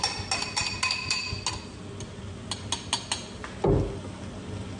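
A metal utensil clinking against the emptied egg bowl in a series of short, sharp taps, with a duller knock a little before the end.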